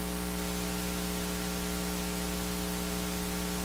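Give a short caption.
Steady electrical mains hum with a layer of static hiss, unchanging throughout, from the open microphone and audio feed at an empty podium.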